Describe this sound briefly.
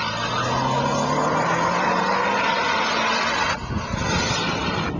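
Mitsubishi Lancer Evolution's turbocharged four-cylinder engine driven hard through a slide.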